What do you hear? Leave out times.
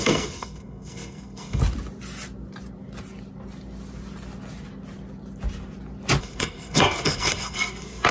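Chef's knife cutting the base off a cooked corn cob on a wooden cutting board.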